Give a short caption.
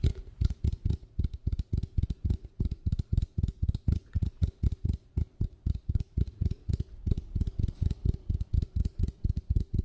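Fast, hard fingertip tapping on a hollow plastic shell close to the microphone.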